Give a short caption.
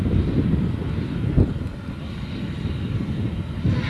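An SUV's engine running hard under load as it climbs a loose sand slope, wheels spinning and flinging sand.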